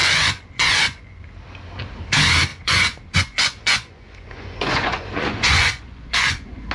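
Aerosol can of Raptor liner coating spraying in a series of short hissing bursts, about a dozen, some in quick succession and a few longer.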